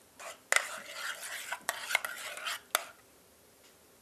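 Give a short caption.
Metal spoon scraping and clinking against a metal mixing bowl while dollops of pumpkin butter are spooned out, in two bouts.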